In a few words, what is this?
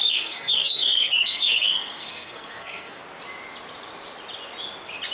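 songbird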